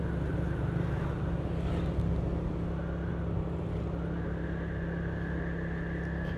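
Steady running noise of a vehicle being driven along a road: a low engine hum over road noise, with a faint higher whine that rises slightly about four seconds in.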